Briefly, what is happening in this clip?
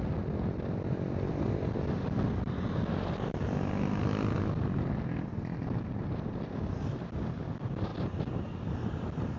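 Steady wind rumble on the microphone of a moving bicycle, mixed with road traffic noise. An engine passes close.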